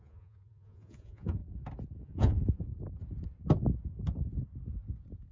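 Clicks and knocks of a car's rear door being opened, a run of sharp strokes starting about a second in, the loudest about two and three and a half seconds in.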